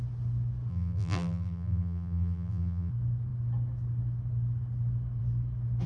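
A steady low hum with two knocks: a soft one about a second in and a sharper, louder one near the end.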